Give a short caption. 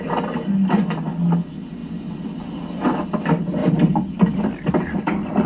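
A vehicle engine starting and running with a steady low hum.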